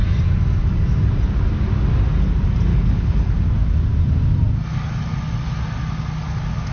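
Low, steady rumble of vehicle engines running. About four and a half seconds in it cuts to a quieter background with a faint steady hum.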